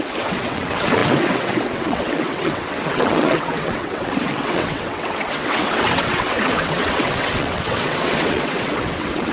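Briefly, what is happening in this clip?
Creek water rushing through a shallow riffle and splashing against a kayak's hull, a loud, steady wash that swells and eases.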